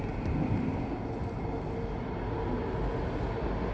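Underground metro train running, heard from inside the passenger car: a steady rumble with a faint steady hum.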